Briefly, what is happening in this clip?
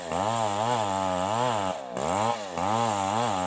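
Large STIHL chainsaw running under load as it rips lengthwise through a coconut log.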